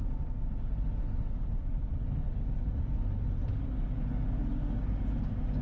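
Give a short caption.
A Bobcat E42 R-series mini excavator's diesel engine running steadily while digging, heard from inside the closed cab. It is a dense low rumble with a thin, steady whine above it.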